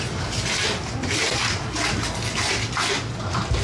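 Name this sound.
knife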